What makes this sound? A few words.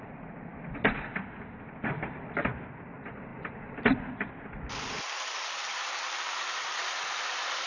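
toy blaster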